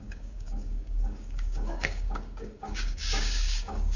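Paper and card rustling and sliding as a tempered-glass screen protector in its paper sleeve is drawn out of a cardboard pack, with small taps and a longer scraping rush a little after three seconds in.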